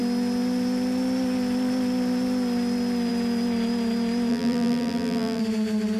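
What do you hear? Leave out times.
DJI F450 quadcopter's four motors and propellers humming loud and close, as heard by a camera on the frame, the pitch drifting slightly up and down with the throttle.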